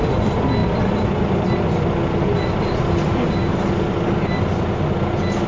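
Scania Omnicity single-deck bus running along the road, heard from inside the passenger saloon: a steady mix of diesel engine and road noise.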